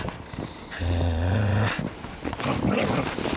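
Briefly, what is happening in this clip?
Siberian husky growling in play while tugging on a leash held in a person's hand.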